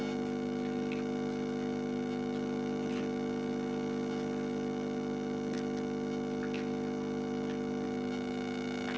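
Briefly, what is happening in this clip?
Steady electrical hum made of several steady tones.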